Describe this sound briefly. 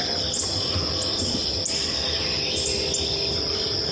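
Evening insect chorus over a field edge: a steady high-pitched drone with short chirps repeating above it. A few sharp clicks stand out.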